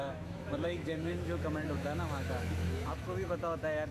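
Men's voices talking over the low, steady hum of a motor vehicle engine running close by; the engine hum stops about three seconds in.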